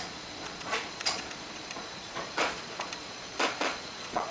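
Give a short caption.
Utensil scraping and tapping against a plastic tub as soft mascarpone cheese is scooped out into a mixing bowl: an irregular string of light clicks and taps.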